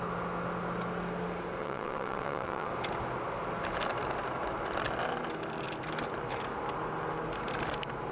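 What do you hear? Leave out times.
VW Golf V GTI's turbocharged four-cylinder engine running at track speed, heard from inside the cabin with road and tyre noise; the engine note shifts as the car slows under braking.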